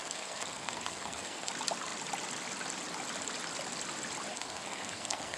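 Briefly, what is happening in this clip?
Small stream running steadily over rocks, a constant trickling rush of shallow water.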